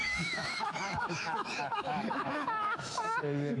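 Several people laughing together, with wavering high-pitched laughs overlapping, after a joke. A man's voice starts speaking again near the end.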